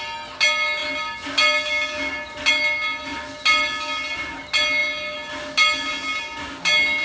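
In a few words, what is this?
steam locomotive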